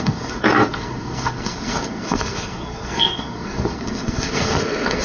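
Handling noise from hands turning a crocheted hat close to the microphone: faint rustling with a few light knocks, the loudest about half a second in.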